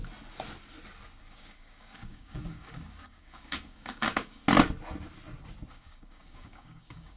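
A parcel being opened by hand: packaging rustling, with a cluster of short, sharp noises as it is pulled open between about three and a half and five seconds in, the loudest near five seconds.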